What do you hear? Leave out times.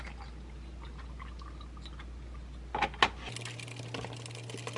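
Making a protein shake by hand: a plastic scoop knocking against a powder tub and a glass.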